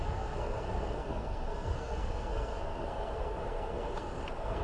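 Wind rushing steadily over the microphone of a camera mounted on a mountain bike descending fast on an asphalt road, a dense low rumble.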